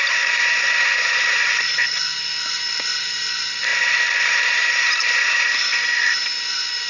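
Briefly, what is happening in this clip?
Grizzly G0768 mini metal lathe running, its motor and drive whining steadily while a cutting tool hogs material off a steel part.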